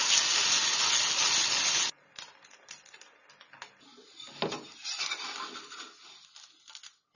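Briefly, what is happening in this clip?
Rice-flour roti cooking on a hot iron tawa: a steady sizzling hiss with scattered sharp knocks of a utensil against the pan.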